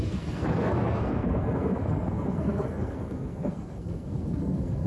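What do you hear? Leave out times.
Deep, steady rushing rumble of a muddy flash-flood torrent.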